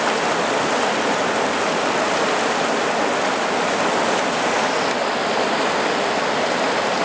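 River rapids rushing steadily over rocks: a dense, even wash of whitewater noise that neither rises nor falls.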